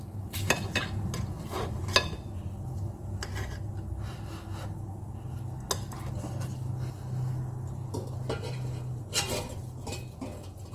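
A steel knife and fork cutting into a steak on a ceramic plate, with scattered clinks and scrapes of the metal against the plate, as the steak is cut open to check whether it is done. A low steady hum runs underneath.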